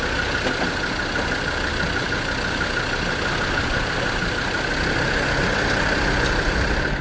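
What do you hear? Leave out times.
Land Rover Defender 90's Td5 five-cylinder turbodiesel engine running steadily while driving off-road, with a steady high whine above the engine note. A few sharp clicks or knocks come through now and then.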